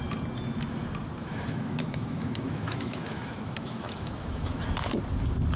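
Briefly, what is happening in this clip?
Metal climbing hardware on a harness and lanyard, snaps and carabiners, clinking now and then over the rustle of rope and clothing being handled.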